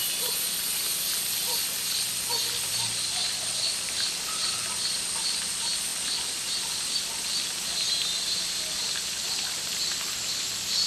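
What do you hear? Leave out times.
Summer insect chorus.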